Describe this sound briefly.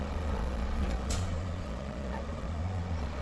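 Heavy diesel engine of earthmoving machinery running steadily.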